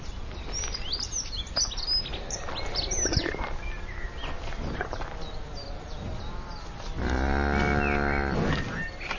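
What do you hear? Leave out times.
Pasture ambience.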